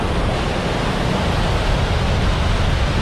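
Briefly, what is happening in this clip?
Bâlea Waterfall heard close up: a loud, steady rush of falling water, a racket that drowns out everything else.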